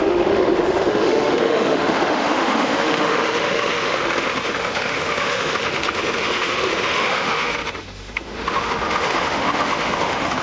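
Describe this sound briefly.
Tracked over-snow vehicle running close by, its engine going and its steel-cleated tracks clattering as it moves.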